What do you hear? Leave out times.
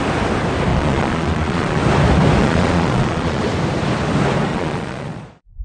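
Ocean waves and wind.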